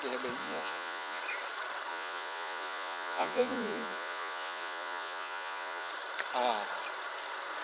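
An insect chirping in a high-pitched, even pulse, about three chirps a second.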